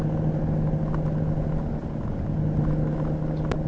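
Honda Gold Wing GL1500 flat-six motorcycle cruising at highway speed: a steady engine hum under constant wind rush on the microphone.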